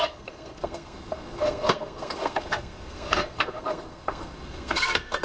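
Cast iron skillets and pans clanking and scraping against one another as they are lifted and shifted in a crate: a series of sharp knocks and scrapes, some with a short metallic ring, loudest near the start, about three and a half seconds in and around five seconds in.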